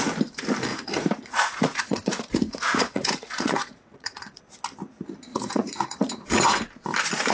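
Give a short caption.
Steel chain wrapped around a cardboard box clinking and rattling as hands grab and tug at it and its padlock. A few separate taps come first.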